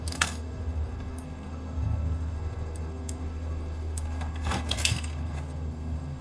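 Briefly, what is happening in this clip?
Small clicks and taps of a contact-cleaner applicator and fingers against the metal chassis and leaf-switch contacts of a cassette deck mechanism while the contacts are cleaned, over a steady low hum.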